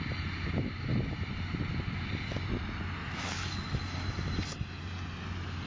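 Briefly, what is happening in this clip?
Claas Ares 816 tractor running a Claas Variant 180 RotoCut round baler, its steady engine hum growing louder as it draws closer.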